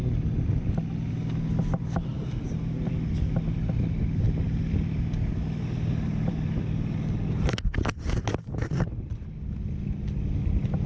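Wind rushing over the microphone of a camera carried aloft on a parasail, a steady low rumble with a hum under it. About seven and a half seconds in comes a quick cluster of sharp knocks.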